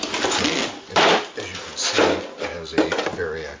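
Clear plastic RC car body and its plastic packaging rustling and crinkling as it is handled and set down on concrete, loudest about a second in, with a voice also heard.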